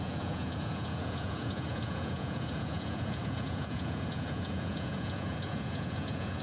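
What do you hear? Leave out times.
National combine harvester running steadily while harvesting mung beans: its diesel engine and machinery make a loud, even, low drone.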